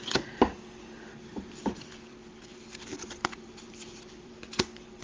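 Trading cards being handled: cards slid and flipped over one another in the hands and set against the table, giving scattered soft clicks and taps over a faint steady hum.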